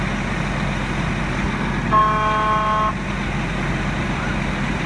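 A vehicle horn sounds once for about a second, about two seconds in, over the steady low drone of a fire engine's engine running.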